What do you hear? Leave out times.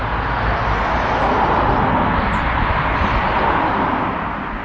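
Outdoor background noise from passing vehicles.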